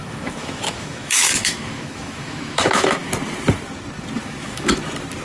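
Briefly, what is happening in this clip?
Utility knife slicing through packing tape on a cardboard box.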